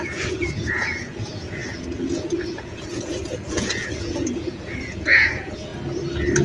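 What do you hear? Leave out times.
House crows cawing: scattered short, harsh caws.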